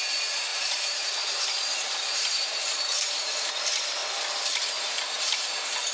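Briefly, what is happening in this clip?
Automatic screw counting and packing machine running: a continuous metallic rattle and clinking of small screws shaken along its vibratory bowl feeder and falling through the machine.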